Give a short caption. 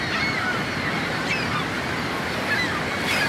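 Rough surf breaking along a sandy beach, a steady rushing wash of waves stirred up by a passing storm, with faint short high chirps here and there.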